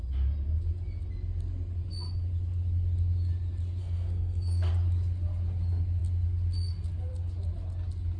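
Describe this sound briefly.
Dover/Turnbull traction elevator, modernized by KONE, travelling down.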